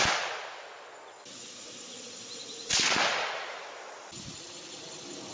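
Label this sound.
rifle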